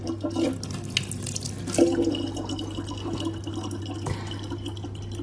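Kitchen faucet running a thin stream of water into a plastic cup, a steady trickle with a low hum underneath.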